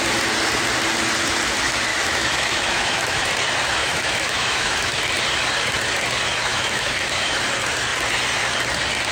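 HO scale model passenger trains running on sectional track: a steady whirring rattle of metal wheels rolling on the rails and the locomotives' motors, with no break in it.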